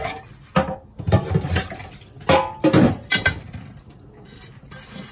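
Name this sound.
dishes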